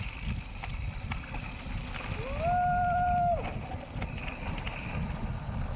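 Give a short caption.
Wind buffeting the microphone and the low rumble of mountain-bike tyres rolling over a dirt trail.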